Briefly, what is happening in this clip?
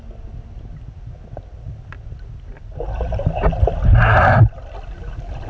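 Underwater sound picked up by a camera in its housing: a steady low water rumble and gurgling.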